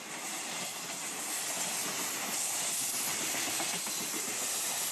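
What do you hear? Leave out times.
Container freight train hauled by an EF81 electric locomotive passing close by.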